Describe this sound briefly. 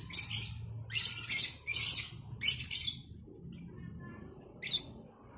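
Two caged lovebirds, a cobalt and a Batman colour variety, calling back and forth with shrill, short chirps.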